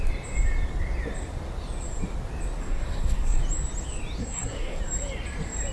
Lyng Rd, Sparham, Norwich, UK - Birds at Lyng by Ali Houiellebecq
Walking through woodland at the height of Spring and during the Covid-19 Lockdown in Norfolk in the UK. Recording made by sound artist Ali Houiellebecq.
England, United Kingdom, 10 June 2020